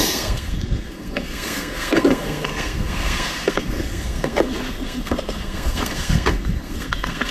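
Small clicks and light taps of fishing tackle being handled while a feeder rig is tied, scattered irregularly through the moment over a low background rumble.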